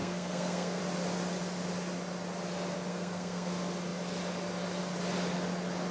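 Surface grinder running: a steady motor hum under an even whirring hiss from the spinning grinding wheel and spindle.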